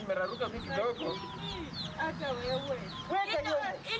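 Chickens clucking, with people's voices over them.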